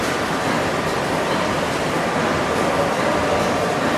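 Old stationary-engine machinery running: shafting, pulleys and bevel gears turning, giving a loud, steady mechanical noise with no single clear beat.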